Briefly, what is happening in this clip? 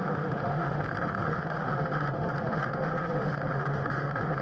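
Steady rushing wind and road noise on a handlebar-mounted action camera's microphone as a road bike descends at about 35–38 km/h.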